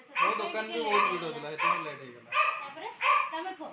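A dog barking repeatedly, about six barks evenly spaced, with people's voices underneath.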